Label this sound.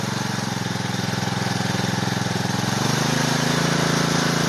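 riding mower engine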